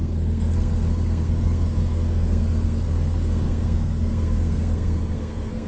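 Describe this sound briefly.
LiAZ-4292.60 city bus heard from inside the cabin while under way.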